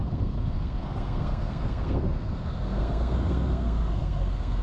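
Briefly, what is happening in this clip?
London double-decker bus running.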